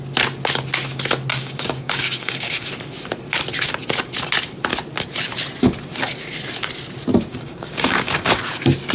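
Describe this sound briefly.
A deck of tarot cards being shuffled by hand: quick runs of crisp card flicks, with a couple of short pauses between runs.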